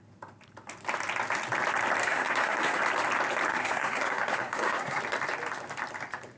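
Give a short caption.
Audience applauding.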